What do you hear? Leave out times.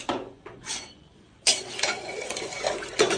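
Jackfruit pieces being stirred with a spoon in a metal pressure cooker, mixing in the salt and turmeric. It starts with a few separate clinks.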